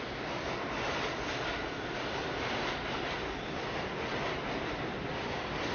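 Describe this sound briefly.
R68 subway train running along the platform.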